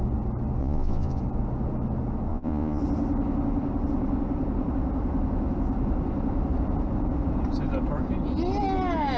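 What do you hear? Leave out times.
Steady road and engine noise inside a moving car's cabin, a low rumble with a constant hum.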